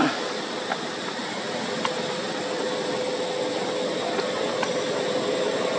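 Steady background noise of distant road traffic, with a faint engine hum growing about two seconds in, and a few light clicks.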